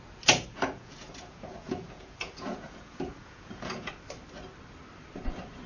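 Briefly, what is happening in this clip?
Steel pry bar working against painted wooden window trim, making scattered sharp knocks and clicks.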